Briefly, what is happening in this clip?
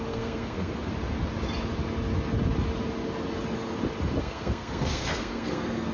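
Leach rear-loader garbage truck running its packer to crush demolition waste.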